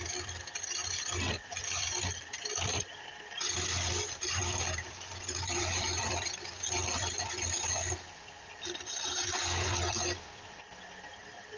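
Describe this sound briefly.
A hand-held turning chisel cuts a long wooden spindle spinning on a belt-driven wood lathe, giving a harsh rattling scrape.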